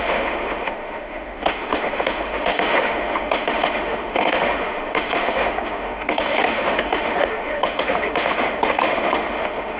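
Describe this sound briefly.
Fireworks display going off.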